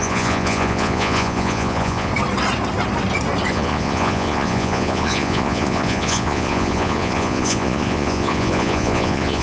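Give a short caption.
Crawler excavators, a Kobelco SK200 and Hitachi Zaxis machines, travelling in a line: diesel engines running with a steady low hum under a dense, irregular clanking of steel tracks.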